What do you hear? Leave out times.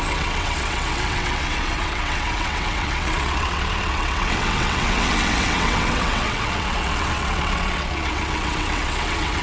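Case 580 Super L backhoe's diesel engine running steadily as the machine drives along in gear, heard from the operator's seat. The engine note changes several times along the way.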